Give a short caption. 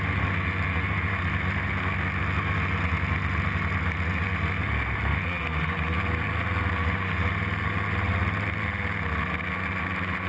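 Brushless motors and propellers of a homemade quadcopter running steadily in flight, heard from a camera mounted on the frame, with slight shifts in pitch as the throttle changes.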